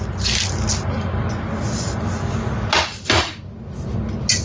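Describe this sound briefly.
Rustling and crackling of handfuls of wet leafy greens being dropped and pressed into a Thermomix's steel bowl, over a low steady hum.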